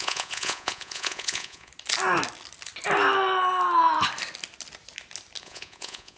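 Foil snack packet crinkling and tearing as it is pulled open by hand. A child's short falling groan sounds about two seconds in, and a longer strained vocal groan around three to four seconds in.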